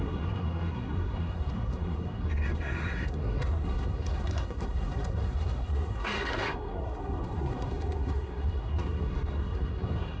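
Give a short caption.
Heard from inside the cab of a moving intercity bus: the engine's steady low drone with road noise, and about six short horn blasts. Some blasts hold one note and others step between several pitches.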